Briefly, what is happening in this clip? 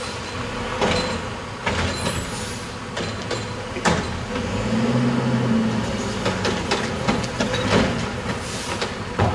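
Wittke front-loader garbage truck with a Curotto-Can automated cart arm collecting curbside carts. The engine revs up and settles again several times as the hydraulics work the arm.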